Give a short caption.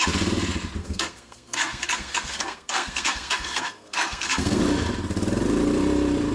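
250cc dirt bike engine being started: several short spells of cranking.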